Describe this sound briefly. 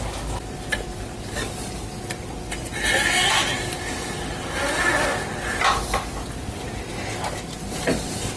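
Steel throttle cable being fed through a motorcycle handlebar: scattered light metallic clicks and scraping as the wire is pushed and pulled, with rustling of handling in between.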